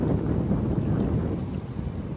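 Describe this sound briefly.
Wind buffeting the camera microphone: a loud, uneven low rumble.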